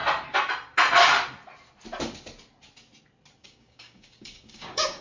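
A small terrier-mix dog moving about on a hard laminate floor, its claws clicking, with several louder short noisy bursts, the loudest about a second in.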